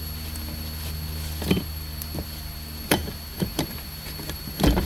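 Scattered light clicks and taps of a socket and screw being worked by hand against the plastic blower-module housing under a dashboard, denser near the end. Under them runs a steady low hum that cuts off suddenly about four and a half seconds in.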